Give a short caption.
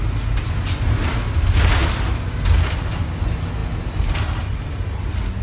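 MAN 14.240 bus's diesel engine and driveline running under way, heard from inside the saloon.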